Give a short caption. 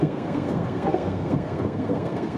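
Sanyo Electric Railway 5000 series electric train running along the line, heard from inside the driver's cab: a steady rumble of wheels on rail with a few short clacks over the rail joints.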